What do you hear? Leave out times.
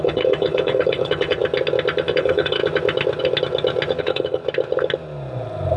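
Small two-stroke outboard motor running with rapid, even firing. Its kill-switch lanyard is pulled out, but it keeps running because the switch's white wire to the CDI unit is disconnected.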